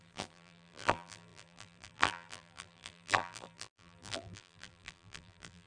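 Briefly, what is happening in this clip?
A wooden pestle pounding garlic and chilies in a stone mortar: repeated knocks.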